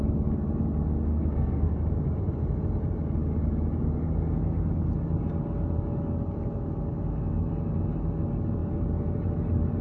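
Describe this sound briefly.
Interior drive noise of a Dacia Duster 4x4 cruising: a steady low engine hum mixed with tyre and road rumble, the engine note drifting slightly in pitch with no sharp changes.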